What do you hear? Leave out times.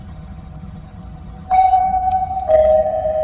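Railway station public-address chime.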